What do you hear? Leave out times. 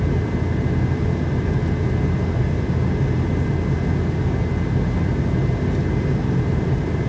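Steady cabin noise of a Boeing 717 in flight, heard from inside the cabin: a constant low rumble from its two rear-mounted Rolls-Royce BR715 turbofans and the airflow, with a faint steady hum on top.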